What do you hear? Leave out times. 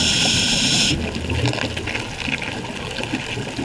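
Scuba regulator breathing heard underwater.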